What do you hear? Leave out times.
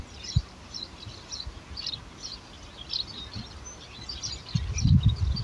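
Small birds chirping and twittering on and off.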